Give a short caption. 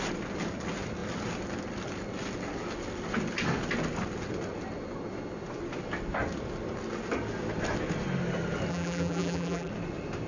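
Hands pressing and packing damp tofu pulp down into a plastic-lined bucket, the plastic sheet rustling and crinkling with scattered soft clicks.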